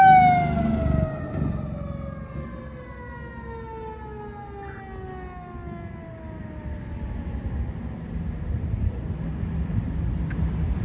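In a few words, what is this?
fire engine siren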